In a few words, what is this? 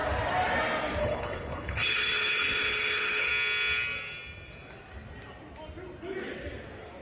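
scoreboard horn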